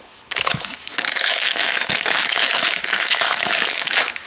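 Foil wrapper of a Panini Hot Rookies football card pack crinkling as it is torn open and handled, starting about half a second in.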